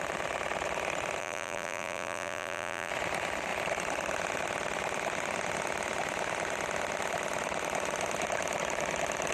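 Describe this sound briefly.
Homemade diaphragm air pump running: a small brushed DC motor drives a crank and connecting rod against a diaphragm with a fast, steady mechanical rattle.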